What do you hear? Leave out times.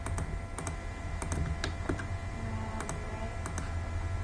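Computer keyboard and mouse being worked: about a dozen short, irregular clicks, some close together in pairs, over a steady low hum.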